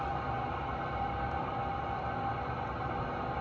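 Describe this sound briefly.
Kone MiniSpace service lift car travelling, heard from inside the cab: a steady low rumble with a constant hum of several steady tones.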